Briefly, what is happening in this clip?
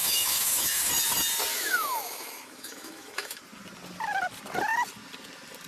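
Angle grinder cutting through a plate clamped in a vice.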